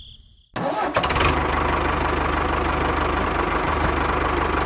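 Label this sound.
engine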